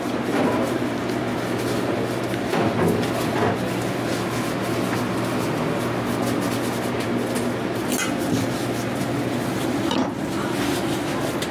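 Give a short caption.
Kitchen clatter of metal pans, bowls and utensils.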